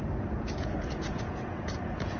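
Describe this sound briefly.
Yu-Gi-Oh trading cards being handled.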